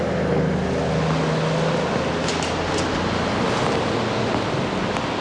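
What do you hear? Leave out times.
Street traffic ambience: a steady wash of passing cars.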